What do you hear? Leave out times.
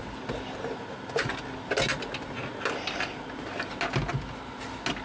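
Handling noise from the thick sheet-metal chassis and cover of a function generator being taken apart: scattered clicks and metal knocks.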